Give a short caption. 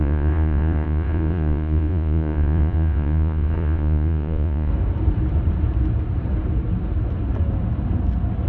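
Tsukuba Express electric train running, heard from inside the front car: a steady low rumble of wheels on rails with a continuous hum.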